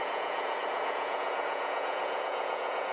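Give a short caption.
Scale-model RC truck's engine-sound module playing a heavy diesel truck engine running under load.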